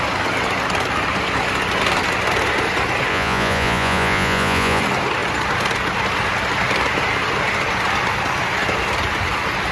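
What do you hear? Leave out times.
A 5-inch gauge live-steam model of the A1 Pacific Tornado running along a miniature railway track, heard from the driving position as a steady rushing noise.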